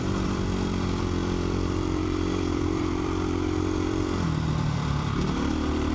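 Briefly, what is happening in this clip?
KTM 350 EXC-F dirt bike's single-cylinder four-stroke engine running steadily under way on a dirt road.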